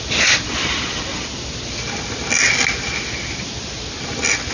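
Pointed steel dip nib in an oblique holder scratching faintly across paper in short pen strokes, with a sharper scratch and tick about two and a half seconds in and two more scratches near the end.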